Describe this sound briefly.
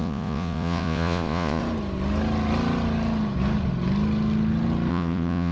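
Formula Offroad buggy engine revving hard under full throttle as it climbs a steep dirt slope, the pitch repeatedly rising and falling as the driver works the throttle.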